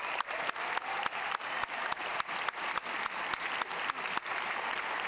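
Crowd applauding, with one person's hand claps close by, about three or four a second, stopping shortly before the end.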